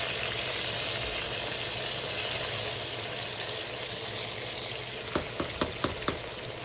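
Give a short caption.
Hot tadka oil with cumin seeds and dried red chillies poured into simmering yogurt-and-gram-flour kadhi.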